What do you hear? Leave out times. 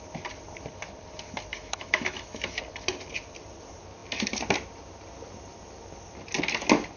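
A kitten's claws and paws scrabbling and tapping on a hard plastic laundry basket as it climbs over the rim and in and out. Irregular clicks and short scratchy flurries, with a few louder knocks of the basket.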